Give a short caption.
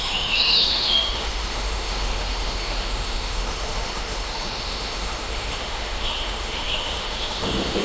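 Small birds chirping in short scattered calls over a steady background hiss.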